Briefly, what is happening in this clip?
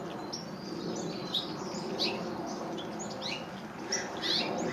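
Lesser goldfinches giving many short, high chirping calls in quick irregular series, over a steady low background rumble.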